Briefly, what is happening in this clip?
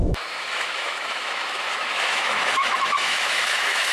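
Volkswagen T-Cross driving at about 60 km/h, heard from inside the cabin as a low road and engine rumble.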